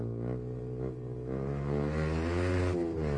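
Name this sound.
motorcycle exhaust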